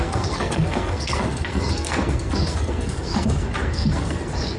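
Horse's hooves thudding on the soft sand footing of an arena in an even rhythm, roughly three beats every two seconds.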